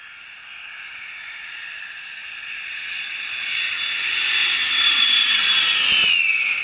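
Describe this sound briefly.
Large jet aircraft on approach to land, flying low overhead.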